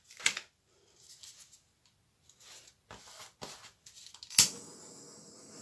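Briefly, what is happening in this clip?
Handheld butane torch lit with a sharp click.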